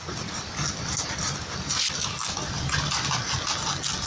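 Rabbits chewing fresh leafy green stems: faint, irregular crisp crunching clicks, with the loudest two a little after two seconds in.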